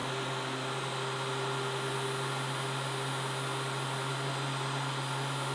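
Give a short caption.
ECOVACS Deebot N8 Pro+ self-empty station's suction motor running steadily, sucking the dirt out of the docked robot's dustbin. It is a steady low hum over an even rush of air.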